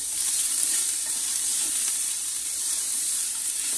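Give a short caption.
Diced onion, celery and carrots sizzling steadily in hot oil in a stainless steel pot while being stirred, sautéing until they soften.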